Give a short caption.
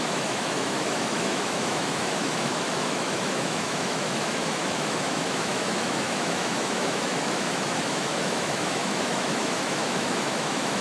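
Steady, unbroken rushing of the Iguazu Falls, a very large waterfall, as the river pours through rapids and over the brink.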